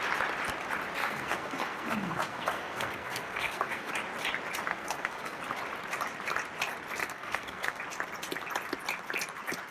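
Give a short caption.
Audience applause.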